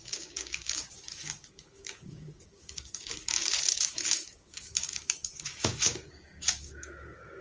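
Baking paper crinkling and rustling under hands as baked rolls are pushed and lifted off it, in irregular bursts with a few sharp crackles, loudest about three to four seconds in.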